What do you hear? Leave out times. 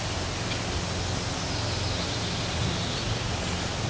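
Steady outdoor background noise: an even rustling hiss over a faint low hum, with no clear barks or other dog calls.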